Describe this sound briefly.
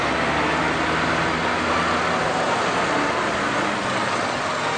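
Diesel engines of Schlüter tractors running steadily.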